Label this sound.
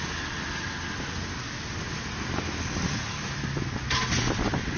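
auto-rickshaw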